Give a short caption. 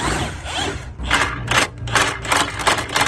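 Cordless drill spinning up with a rising whine.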